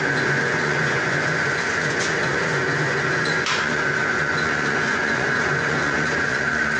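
Semi-automatic noodle machine running steadily, its steel rollers turning and pressing a sheet of dough, with a constant high whine over a low hum and a couple of faint ticks.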